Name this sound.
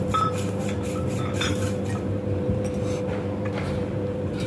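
substation hum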